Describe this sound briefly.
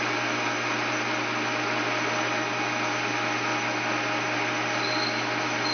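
Small metal lathe running, turning a 1018 mild steel rod with a steady motor hum.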